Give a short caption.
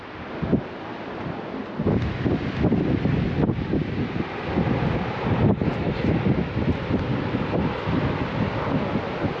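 Wind buffeting the microphone over the sound of ocean surf breaking on rocks below.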